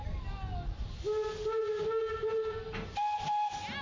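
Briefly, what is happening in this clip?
Steam whistle of a steam locomotive rebuilt as a Thomas the Tank Engine replica, blown in four long blasts that alternate between a lower and a higher note, with steam hissing between them.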